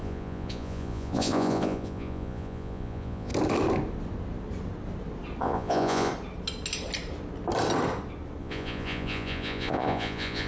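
Metal woodworking clamps, bar clamps and F-clamps, being picked up and set down on a wooden workbench: about six sharp clanks a second or two apart, with lighter clicks and rattles in between.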